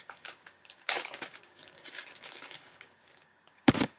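Clear plastic zip bag rustling and crinkling as it is handled and opened, with scattered light clicks, a louder rustle about a second in, and a single sharp knock just before the end.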